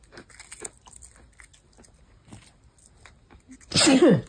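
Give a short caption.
A cat crunching and chewing pork rinds.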